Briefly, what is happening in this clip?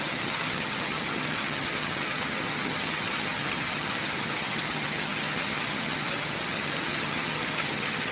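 A waterfall in flood after heavy rain, swollen with muddy water, makes a steady, dense rush of falling water.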